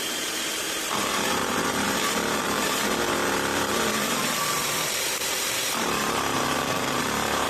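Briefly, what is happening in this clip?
An electric power-tool motor spins a small cutter held in a drill chuck on the lathe's tool post, milling the metal workpiece.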